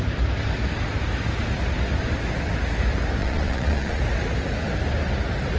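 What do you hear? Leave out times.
Steady street traffic noise on a snowy, wet road: an even hiss of tyres over a low rumble.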